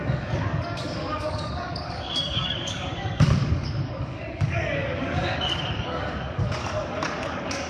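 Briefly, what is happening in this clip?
Indoor volleyball play in a large gym.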